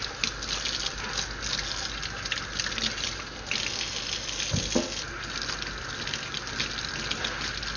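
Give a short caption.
Kitchen faucet running steadily into a stainless-steel sink while baby red potatoes are scrubbed by hand under the stream.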